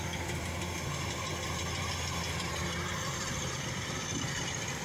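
Kubota combine harvester running steadily as it cuts and threshes rice, a constant engine hum.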